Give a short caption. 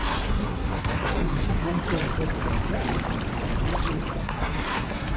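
Water rushing and splashing around a kayak's bow as it moves through choppy water, with the repeated splashes of kayak paddle blades dipping and lifting out of the water.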